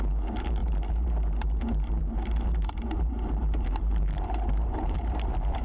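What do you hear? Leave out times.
Mountain bike ridden fast along a dirt forest trail, heard from a camera mounted on the rider or bike: heavy wind rumble buffeting the microphone over tyre noise, with frequent small knocks and rattles as the bike goes over bumps.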